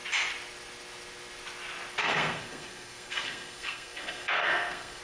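Three sharp clunks about two seconds apart, the last one loudest, each trailing off over about half a second.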